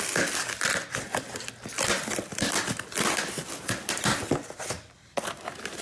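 Cardboard shipping box being torn open by hand: packing tape ripping and cardboard flaps tearing and crinkling in a quick run of sharp, irregular rips.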